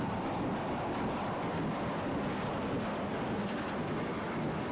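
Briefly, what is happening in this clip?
Loud, steady noise of a moving train on the rails.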